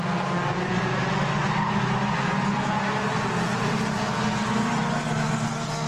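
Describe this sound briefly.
A pack of compact Bumblebee-class stock cars racing on an asphalt oval track, their engines droning together steadily with overlapping tones as the cars circulate.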